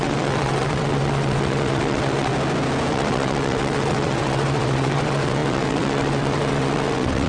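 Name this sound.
motorboat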